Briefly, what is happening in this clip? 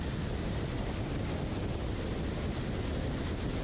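Steady, even rush of road and wind noise from a car driving along the road, with wind on the microphone.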